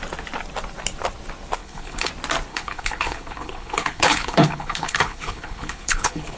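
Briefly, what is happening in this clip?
Close-miked chewing of kimchi and rice: wet crunching and many small clicks from the mouth.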